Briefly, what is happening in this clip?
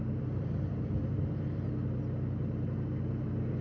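Car engine idling steadily, a low even hum, with a few faint short high-pitched sounds scattered through it.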